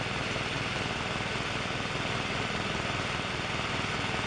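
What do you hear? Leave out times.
Cabin noise inside a Helijet Sikorsky S-76 twin-turbine helicopter in cruise flight: a loud, unbroken din of engines and rotor with a thin steady high whine.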